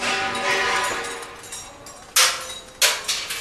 Nabeyamamachi, Nakama, Fukuoka, Japan - Wooden House Construction
A group of builders completing the frame of a modern wooden house.
福岡県, 日本, 1 April